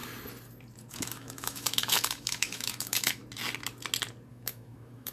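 Foil wrapper of a Pokémon trading card booster pack crinkling and crackling in the hands as it is handled and opened, in irregular short crackles with a brief lull near the end.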